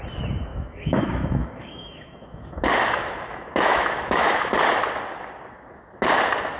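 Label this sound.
explosions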